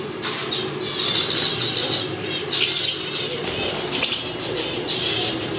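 A hand-pumped pressure sprayer misting water into bird cages in several short hissing bursts, with the caged birds flapping their wings. A steady low hum runs underneath.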